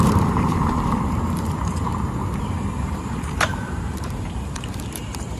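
Outdoor street ambience: a low rumbling noise, loudest at the start and fading steadily over several seconds, with a single sharp click a little under three and a half seconds in.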